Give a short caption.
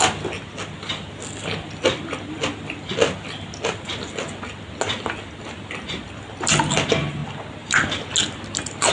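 A person chewing food with the mouth close to the microphone: many small, irregular wet clicks and smacks.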